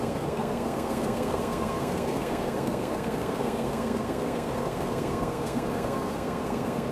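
Busy bullet-train platform ambience: the steady babble and shuffle of a large crowd of passengers boarding, over the hum of an N700S Shinkansen train standing at the platform, with a faint steady tone.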